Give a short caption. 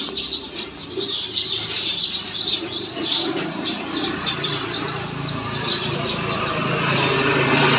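Small birds chirping, many short high calls in quick succession.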